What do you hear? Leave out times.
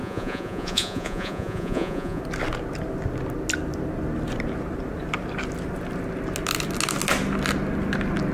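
Close-up chewing and mouth sounds of someone eating crab legs, soft and regular.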